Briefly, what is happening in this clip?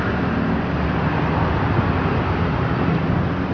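Steady low rumble of motor vehicle engines.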